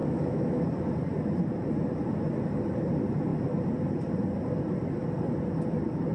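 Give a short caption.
Steady cabin noise of an airliner in flight, heard from a window seat over the wing: an even rumble of engines and rushing air with a steady low hum and a faint high whine.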